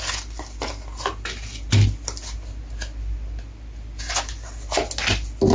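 Oracle cards being handled and laid down one at a time on a cloth-covered table: soft slides and light taps, with a sharper tap about two seconds in and a louder short burst of sound near the end.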